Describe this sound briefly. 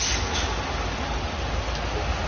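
MAN Lion's City double-decker bus idling with a steady low engine hum.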